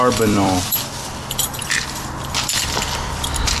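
Metal belt buckles clinking and jangling as a bundle of belts is handled, in a scattered run of light clinks.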